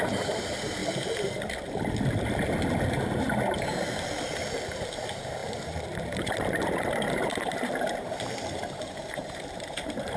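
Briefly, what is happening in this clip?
Scuba regulator breathing underwater.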